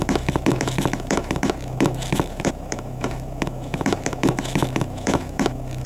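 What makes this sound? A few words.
tapping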